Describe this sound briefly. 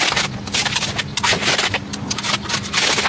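Masking tape being peeled and pulled off a freshly painted motorcycle fuel tank: faint, irregular crackling and ripping, with a low steady hum underneath.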